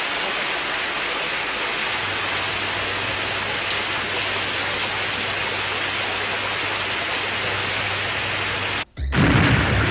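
Steady hiss of heavy rain, with a low hum joining about two seconds in. Near the end the sound cuts out for an instant, and a deep explosion rumble takes over.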